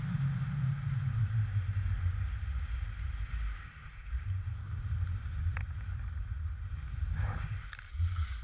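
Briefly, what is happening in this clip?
Wind buffeting an action camera's microphone on a pole during a downhill ski run, with skis hissing and scraping over the snow and a few clicks.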